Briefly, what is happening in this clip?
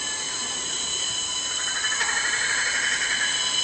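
Tropical rainforest ambience: a steady chorus of insects holding several high-pitched tones.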